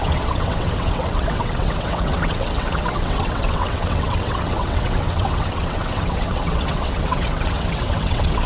fountain outside the garden centre
the federal motorway 100 connects now the districts berlin mitte, charlottenburg-wilmersdorf, tempelhof-schöneberg and neukölln. the new section 16 shall link interchange neukölln with treptow and later with friedrichshain (section 17). the widening began in 2013 (originally planned for 2011) and shall be finished in 2017.
sonic exploration of areas affected by the planned federal motorway a100, berlin.
march 12, 2016